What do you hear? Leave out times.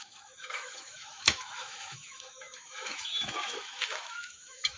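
A hoe striking and scraping dry, stony soil in repeated strokes.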